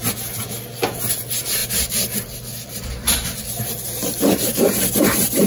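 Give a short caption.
A homemade disinfectant wipe scrubbed back and forth against a textured wall.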